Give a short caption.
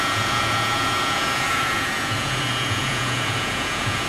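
Electric heat gun running steadily, a rush of blown air with a steady whine, held over wet white resin to push it into wave lacing.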